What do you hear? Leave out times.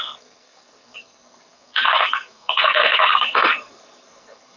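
Typing on a computer keyboard.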